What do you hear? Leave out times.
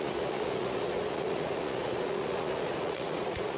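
Steady rushing wind.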